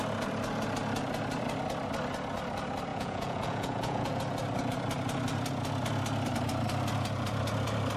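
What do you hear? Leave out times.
KTM 125 SX two-stroke single-cylinder engine idling steadily as it warms up after a cold start, with a fast, even pulse from the exhaust.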